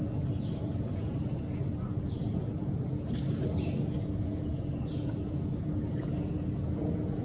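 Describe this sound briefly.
Outdoor ambience: a steady high-pitched insect drone and a low steady hum.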